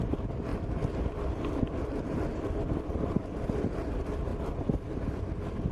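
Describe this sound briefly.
Wind buffeting a handlebar-mounted GoPro's microphone over the steady rumble of a Canyon Grizl gravel bike's tyres rolling fast on a paved lane, with many small knocks from the road surface.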